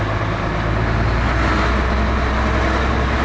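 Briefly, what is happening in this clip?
Truck engine running with a steady low hum under tyre and road noise, heard from inside the cab while driving in city traffic.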